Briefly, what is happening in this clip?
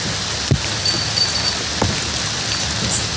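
Steady rain falling, with heavier single drops landing close by as a few sharp, loud clicks scattered through it.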